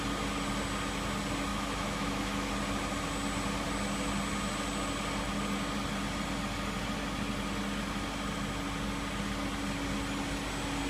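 Steady, unchanging mechanical hum with a few held tones over a low rumble, like a heavy diesel engine idling.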